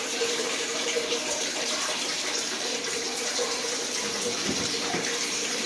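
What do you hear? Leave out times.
A steady rushing noise, like running water, with a constant low hum under it, lasting the whole time.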